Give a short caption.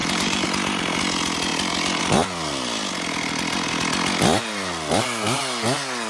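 Stihl two-stroke chainsaw running at high revs, its pitch dropping in long sweeps as it is loaded in the cut.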